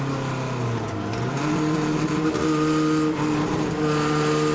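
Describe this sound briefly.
Chevy LUV race truck's engine heard from inside the stripped cab at racing speed.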